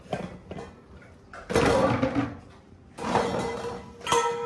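Stainless steel dog bowl scraping and clattering on a tile floor while a dog eats raw chicken from it, in two bouts: about two seconds in, and again over the last second and a half.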